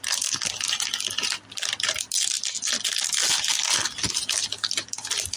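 Foil wrapper of a Korean Pokémon 151 booster pack crinkling and crackling as it is twisted and torn open by hand. It makes a rapid, irregular run of crackles, densest in the middle. The pack is stubborn and hard to open.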